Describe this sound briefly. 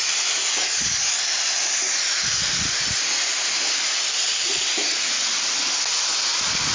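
Six aluminium pressure cookers on gas burners whistling together: a loud, steady hiss of steam venting past their whistle weights.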